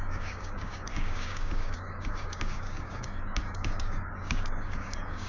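Pen stylus tapping and scratching on a drawing tablet while sketching, making irregular light clicks over a steady low electrical hum.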